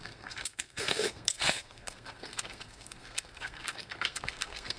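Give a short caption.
Close-miked eating of saucy noodles and squid: wet chewing and mouth clicks.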